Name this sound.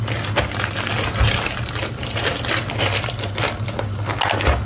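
plastic bag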